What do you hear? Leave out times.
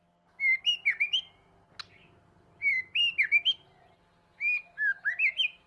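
White-rumped shama singing.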